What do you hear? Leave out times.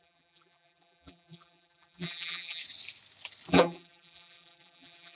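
Floured beef stew chunks being shaken in a mesh strainer over a bowl to knock off excess flour.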